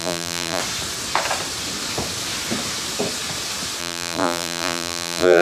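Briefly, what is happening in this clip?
Scattered light clicks and knocks of handling as a vinyl record is set up on a home hi-fi.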